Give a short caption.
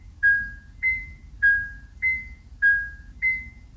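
Honda Prelude's engine humming steadily in the cabin.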